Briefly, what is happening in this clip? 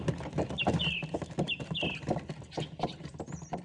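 A cow mooing.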